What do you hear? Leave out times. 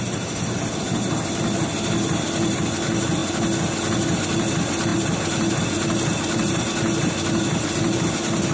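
Jiangsu Ruyu RYS10402B two-colour perfector sheetfed press running, printing thin 28gsm paper: a steady, fast mechanical clatter of the feeder and sheet transport.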